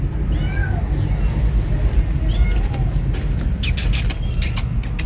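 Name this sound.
kitten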